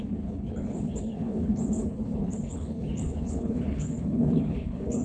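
A small bird's short, high chirps, about a dozen at irregular intervals, each dropping slightly in pitch, over a steady low background rumble.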